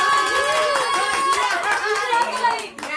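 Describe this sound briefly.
A small group clapping rapidly while women's voices cheer over it in long, held calls.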